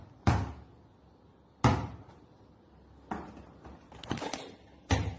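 A basketball bouncing on a hard indoor floor: about six sharp thuds at uneven intervals, each with a short ringing tail.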